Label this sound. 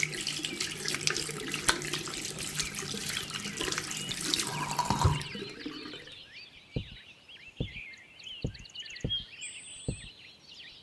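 water tap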